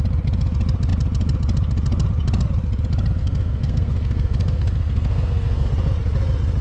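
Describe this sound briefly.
Motorcycle engine running.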